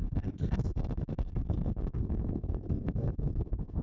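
Wind buffeting the camera's microphone: a loud, unsteady rumble that rises and falls.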